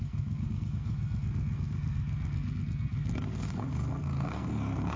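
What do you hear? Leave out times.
Triumph Bonneville Bobber's 1200 cc parallel-twin engine idling through a decatted Black Cone Engineering Martini ("cocktail shaker") exhaust with an X-pipe.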